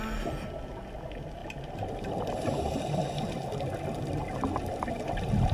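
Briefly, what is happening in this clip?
Muffled underwater noise picked up by a GoPro in its dive housing: a low gurgling rumble of water, with a few faint clicks.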